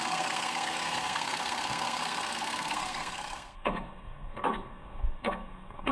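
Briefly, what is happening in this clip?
Wilesco toy steam engine running.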